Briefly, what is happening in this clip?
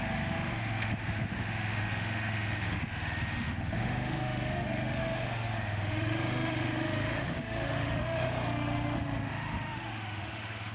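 ATV engine running under load, its pitch rising and falling with the throttle, as it drives a front-mounted loader bucket into a pile of wood chips and climbs a ramp onto a trailer.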